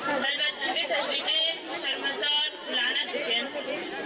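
Speech only: a voice talking without a break.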